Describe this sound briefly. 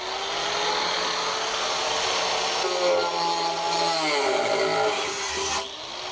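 Angle grinder with a cutting disc cutting through metal. Its motor pitch sags and recovers several times as the disc bites.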